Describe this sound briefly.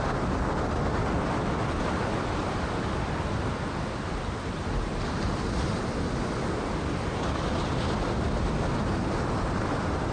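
Rushing noise of strong gale wind and surf, with wind buffeting the microphone.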